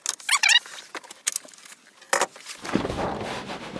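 Sharp clicks of bunk bed latch hardware and a brief squeak as the upper bunk is released, followed near the end by about a second of rustling, sliding noise as it is handled.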